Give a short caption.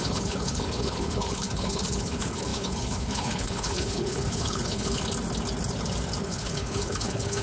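A steady stream of water running from the tap of a plastic water tank slung under a truck's chassis, splashing below.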